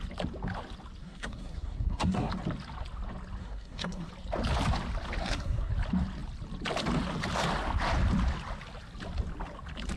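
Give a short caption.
Wind buffeting the microphone over water slapping and splashing against the hull of a small outrigger boat, with irregular knocks and splashes throughout.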